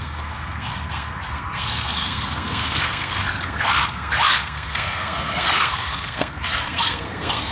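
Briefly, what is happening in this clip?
Kyosho Inferno MP9e electric 1/8-scale off-road buggy driving laps on a dirt track: its motor and gear drivetrain whine, with tyres scrabbling on the dirt.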